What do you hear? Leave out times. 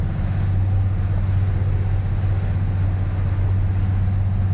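Motor cruiser under way at cruising speed, its engines giving a steady low drone, heard from inside the cabin, with a hiss of wind and water rushing past the hull.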